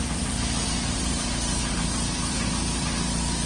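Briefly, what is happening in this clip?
Air spray gun hissing steadily as paint is sprayed, with an air compressor motor running underneath.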